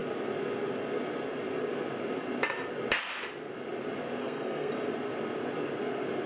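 Ball-peen hammer striking a steel punch set on a steel channel to mark a hole: two sharp, ringing metallic strikes about half a second apart, followed by two faint clicks.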